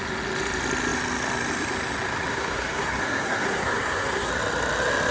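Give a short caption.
Electric jigsaw cutting through a wooden board, a steady motor whine with the blade chattering in the wood.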